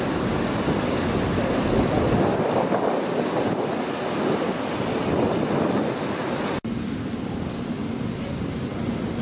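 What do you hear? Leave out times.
Steady outdoor dockside ambience: wind on the microphone over a steady low rumble.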